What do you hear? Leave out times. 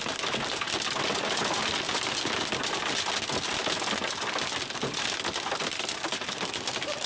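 Hailstones pelting a vehicle's roof and windshield, heard from inside the cabin: a dense, continuous clatter of hard impacts.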